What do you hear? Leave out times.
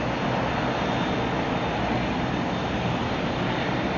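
Boeing 737-900ER's CFM56-7B turbofan engines on final approach and touchdown: a steady jet rumble with a thin high whine over it.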